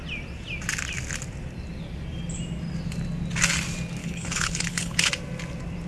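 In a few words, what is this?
footsteps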